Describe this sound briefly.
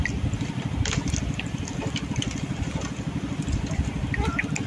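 Steady low hum of a small engine running, with scattered light clicks and taps as a squid jig line is hauled in by hand.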